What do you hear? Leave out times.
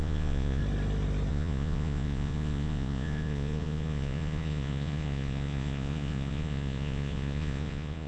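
Barge's diesel engine running.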